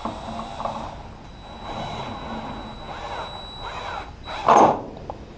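Light handling knocks and clicks as a cordless drill is set against a PVC pipe cap. About four and a half seconds in comes one short, loud burst of the drill as the bit bites into the plastic.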